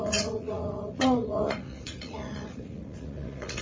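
Metal fork clinking against ceramic bowls and plates while chicken is dipped in beaten egg and coated, with several quick clinks in the first couple of seconds and two more near the end.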